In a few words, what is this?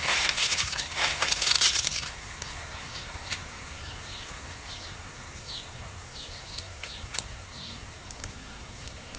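campfire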